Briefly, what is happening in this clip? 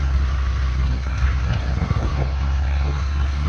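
A truck driving along a road, heard from a camera mounted outside by its front wheel: a loud, steady low drone of engine and tyres with a hiss of road and wind noise over it.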